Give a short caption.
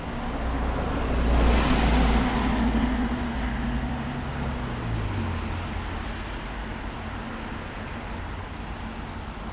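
Street traffic: motor vehicles passing close by over a steady background of traffic noise.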